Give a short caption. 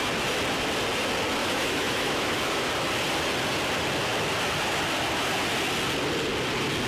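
F-35B's jet engine and lift fan running at hover power: a loud, steady rushing jet noise that holds level throughout.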